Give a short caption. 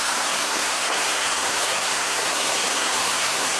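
Steady rush of shallow creek water.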